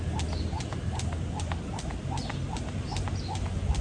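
Skipping rope slapping the paving stones in a steady rhythm, a little more than twice a second, together with light landings of the jumper's shoes.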